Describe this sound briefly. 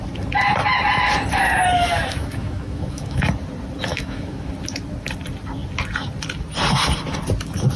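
Puppy chewing and mouthing a plush toy: soft, scattered chewing clicks and crunches.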